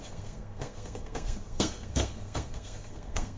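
Metal ladle knocking and scraping against a stainless steel mixing bowl in an irregular series of sharp clinks, mashing a lump of palm sugar to break it up.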